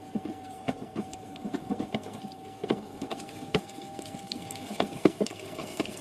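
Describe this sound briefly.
A spatula scraping halušky dough through a perforated metal halušky maker over a pot, in many irregular short scrapes and clicks of metal. A faint steady whine sits underneath.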